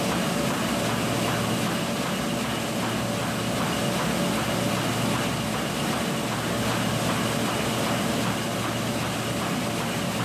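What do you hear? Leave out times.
Envelope-making machine producing pocket-type window envelopes, running continuously: a loud, steady mechanical drone with a constant hum and no break.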